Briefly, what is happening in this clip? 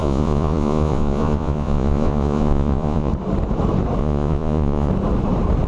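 Euskotren UT200 electric train running at speed, heard at an open window: wind buffeting the microphone over a steady rumble from the running gear.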